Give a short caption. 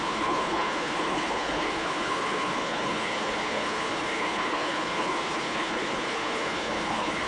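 Electrolux Olympia One (1401-B) canister vacuum cleaner running steadily, a constant motor whine with a clear high tone over the rush of airflow.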